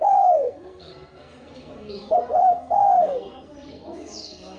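Spotted dove cooing: the long falling last note of one phrase right at the start, then a full phrase about two seconds in, with two short coos followed by a longer falling coo.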